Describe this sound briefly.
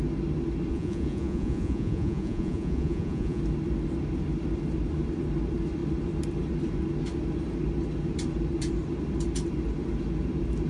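Cabin noise of a Boeing 737-800 taxiing, heard from a window seat behind the wing: its CFM56-7B turbofan engines at taxi power give a steady low rumble, with a faint steady whine and a few light clicks.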